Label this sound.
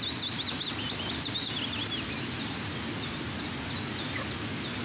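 songbird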